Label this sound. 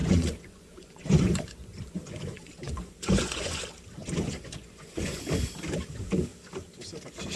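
boat hull waves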